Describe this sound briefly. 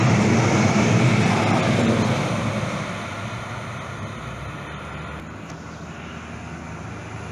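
Light rail train arriving at a station platform.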